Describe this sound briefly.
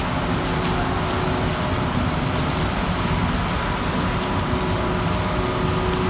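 Heavy rain falling on wet paving, mixed with the wash of road traffic on a wet road, in one steady even noise. A steady hum runs underneath.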